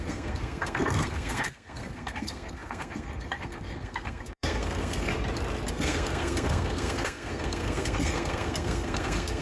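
Antique stationary gas engines running: a steady mechanical clatter with sharp firing pops standing out now and then. The sound drops out briefly twice.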